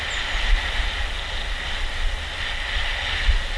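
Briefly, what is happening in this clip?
Wind buffeting the microphone over a steady rush of falling water.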